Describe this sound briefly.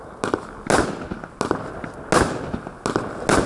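A 131-shot mixed-tube consumer firework cake firing.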